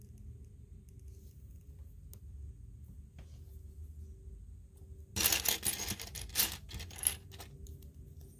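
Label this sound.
Lego pieces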